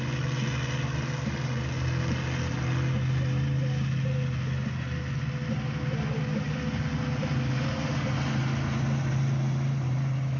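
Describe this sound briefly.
Monster truck's engine running steadily at low revs as it drives slowly, a loud, even drone with no revving.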